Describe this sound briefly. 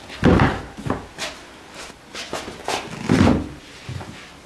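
Stacks of hardcover books set down onto piles on a wooden floor.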